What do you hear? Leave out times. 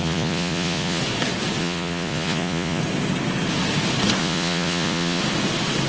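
Heavy rain falling on a car's roof and windscreen, heard from inside the moving car, with a steady noise of tyres on the wet road and a low engine hum underneath.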